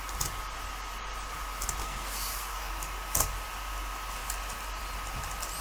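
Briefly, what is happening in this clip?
Typing on a computer keyboard: irregular keystrokes with short pauses between bursts, over a faint steady hum.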